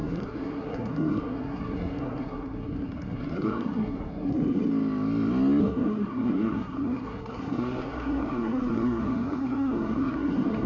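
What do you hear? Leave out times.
The 125 cc single-cylinder two-stroke engine of a 2020 Yamaha YZ125X dirt bike running under load on a trail ride, the revs rising and falling over and over.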